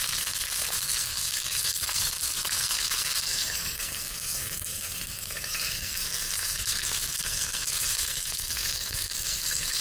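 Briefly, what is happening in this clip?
Sausages frying in a metal mess tin over a campfire: a steady sizzle with frequent small pops and crackles.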